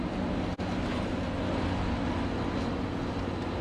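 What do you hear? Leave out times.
Case IH Axial-Flow combine running in the field, a steady diesel engine and threshing drone.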